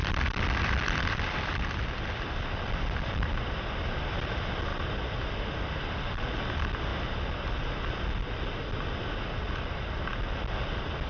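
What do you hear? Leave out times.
Cessna 140's engine and propeller droning steadily in flight, heard with wind rush from a camera mounted under the wing.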